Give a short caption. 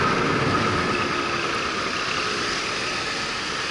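Ride-along sound from a small motor scooter moving through city traffic: engine running with its pitch rising and falling as it speeds up and slows, over steady road and wind noise.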